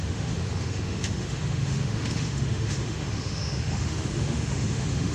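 Steady low outdoor background rumble, with a few faint clicks and a short, thin high-pitched chirp about two-thirds of the way through.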